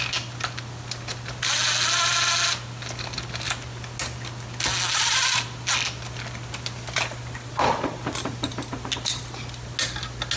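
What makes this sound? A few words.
cordless driver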